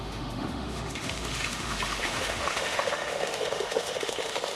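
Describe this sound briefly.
Hot water poured from an electric kettle into a stainless steel pot.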